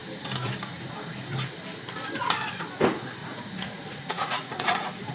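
A few light clicks and knocks over faint background noise, with one louder knock about two and a half seconds in.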